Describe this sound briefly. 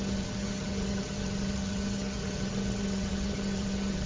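Steady low electrical hum with an even hiss: the recording's background noise, with no other sound.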